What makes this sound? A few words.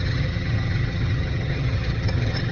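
engine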